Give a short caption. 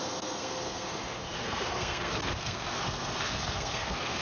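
A passenger train heard from a carriage window.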